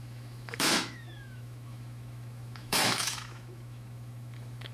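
Two sharp clattering knocks about two seconds apart, each with a short rattle, from hard laptop parts being handled and put down during disassembly. The first has a brief falling ring. A steady low hum runs underneath.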